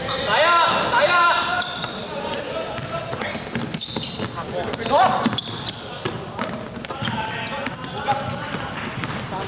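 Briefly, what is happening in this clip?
Indoor basketball game: players' shouts and calls in a large gym hall, with the ball bouncing on the wooden court.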